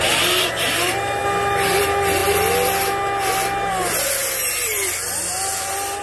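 Whine of the electric drive motors of a 1/14-scale RC Volvo EC160E excavator working its boom, arm and swing while digging. The whine comes in two spells with a break around halfway, each tone gliding up as a motor starts and down as it stops, over a hiss.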